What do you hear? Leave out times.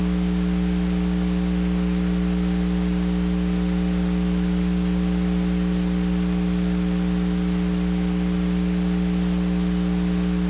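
Steady electrical mains hum, unchanging throughout, with a faint thin high-pitched whine above it; no race sound or commentary is heard.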